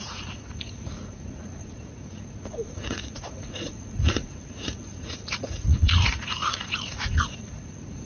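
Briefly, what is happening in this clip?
Powdery freezer frost being crunched and chewed, in irregular clusters of sharp crunches with quieter pauses between.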